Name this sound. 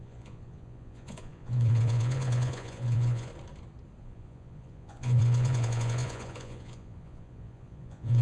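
sewing machine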